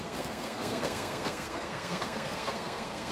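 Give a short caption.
Passenger train coaches rolling slowly past, their steel wheels clicking and knocking over rail joints in a steady clickety-clack.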